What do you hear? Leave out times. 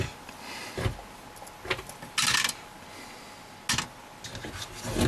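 Small metal parts and hand tools clicking and clinking on a wooden workbench: a handful of separate knocks.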